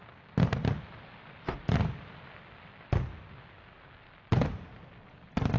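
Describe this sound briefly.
Aerial fireworks shells bursting.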